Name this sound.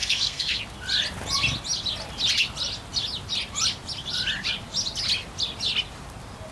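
sparrow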